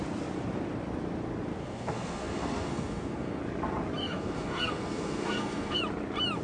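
Seaside sound bed of steady surf and wind, with a gull calling in short arched cries that repeat about every half-second from around four seconds in.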